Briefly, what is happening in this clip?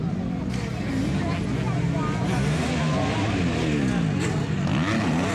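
Several 65cc two-stroke minicross bikes idling and revving at the starting gate. Their engine notes rise and fall and overlap one another.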